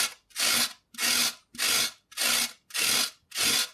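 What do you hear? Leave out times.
A carrot grated by hand on a stainless steel box grater.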